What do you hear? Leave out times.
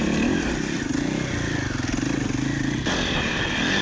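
KTM enduro dirt bike engine running hard under the throttle, its pitch rising and falling continuously as the bike ploughs through deep snow.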